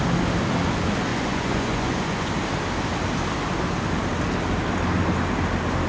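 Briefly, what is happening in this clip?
Steady rushing noise with no clear single source: water, surf, wind or traffic on an open seafront.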